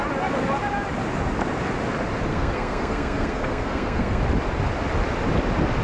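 Fast river water rushing and splashing around an inflatable raft, a steady loud wash with wind buffeting the microphone.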